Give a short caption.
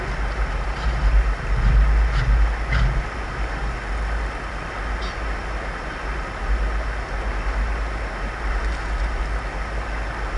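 Mountain stream rushing over rocks.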